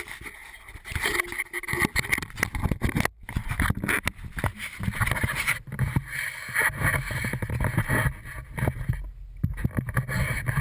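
Close knocking, clicking and rubbing from a GoPro in its waterproof housing being handled and turned about, with brief dropouts in the sound.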